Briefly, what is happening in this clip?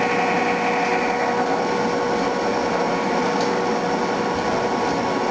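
Haas CNC mill cutting a metal block under flood coolant: steady spindle and cutting whine with the hiss of coolant spray.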